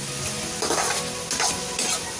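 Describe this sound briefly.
Chopped tomatoes and onions sizzling in hot oil in a nonstick frying pan, while a metal spoon stirs and mashes them to break the tomatoes down. The frying gives a steady hiss, and the spoon makes repeated scrapes and taps on the pan.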